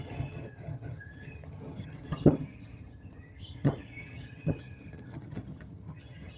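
Wooden boards knocking on a workbench as a glued board is set in place: one sharp knock about two seconds in, then two lighter knocks. Faint high chirps run beneath.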